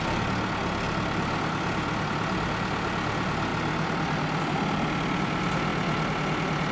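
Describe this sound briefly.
Diesel engine of an Escorts Digmax backhoe loader running steadily while it works its arm against a house's concrete balcony and wall.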